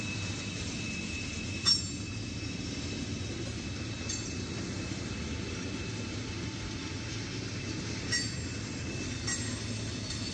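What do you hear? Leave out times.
Freight train tank cars rolling past: a steady rumble of steel wheels on rail with a few sharp clicks.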